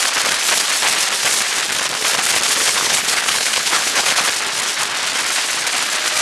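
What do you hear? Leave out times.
Steady dense crackling and rattling from a bicycle-mounted camera jolting over the road surface while riding, mixed with wind rush on the microphone.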